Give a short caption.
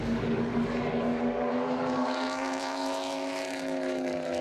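Stock car engines running at racing speed around a short oval track.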